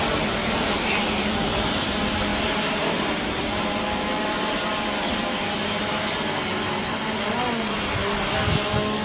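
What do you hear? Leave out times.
Quadcopter drone in flight with a water bottle hanging beneath it, its propellers giving a steady multi-pitched whine that fades slowly as it flies off.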